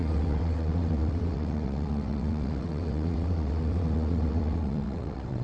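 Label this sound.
bus engine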